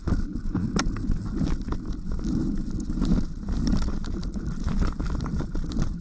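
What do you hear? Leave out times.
Specialized Stumpjumper 6Fattie mountain bike riding fast over rock, roots and wet leaves, heard through a bike-mounted camera: a steady low rumble of the wide plus-size tyres with frequent knocks and rattles from the bike.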